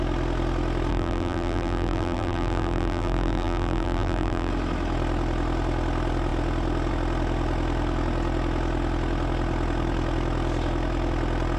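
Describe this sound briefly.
Diesel engine of a Volvo BM 6300 backhoe loader running steadily as the machine drives.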